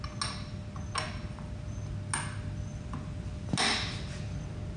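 Brass bobbin cap being fitted back onto the end of a Cowboy CB4500 leather sewing machine's cylinder arm: four faint metal clicks, the last, near the end, the loudest with a short ring.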